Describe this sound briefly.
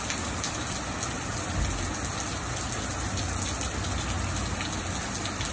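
Steady rain falling on a wet porch and pavement, with many individual drops ticking close by.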